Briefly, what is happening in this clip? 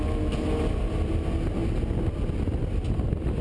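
Nissan R32 Skyline GT-R's twin-turbo straight-six heard from inside the cabin under hard driving, the engine note climbing again and again and dropping back as it works up through the gears and lifts for corners, over a heavy low rumble of road and wind noise.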